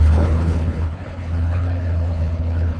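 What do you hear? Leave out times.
Off-road vehicle driving on a rough dirt trail.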